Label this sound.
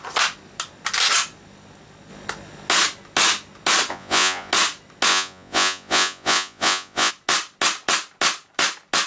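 airsoft pistol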